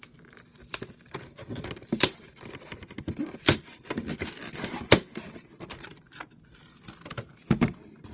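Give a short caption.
A cardboard collection box and its clear plastic tray being opened and handled.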